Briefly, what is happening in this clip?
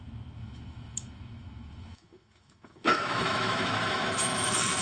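Metal lathe running and cutting brass stock, the cuts giving high squealing tones.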